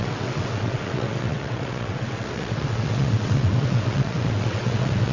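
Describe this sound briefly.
Surf breaking and washing over jetty rocks, with wind buffeting the microphone in a steady low rumble that swells and eases.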